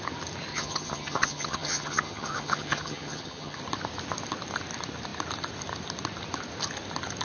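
Dog gnawing at a small beef bone: faint, irregular clicks and scrapes of teeth on bone.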